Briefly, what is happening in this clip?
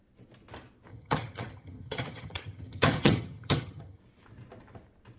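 Plastic parts inside a refrigerator's freezer compartment being handled and pulled: a string of knocks, clatters and scrapes.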